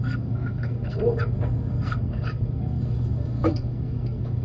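Water dripping from a tilted plastic gold pan into a tub of muddy water, with small irregular ticks and scratches from a plastic snuffer bottle worked against the pan. A sharper click comes about three seconds in, over a steady low hum.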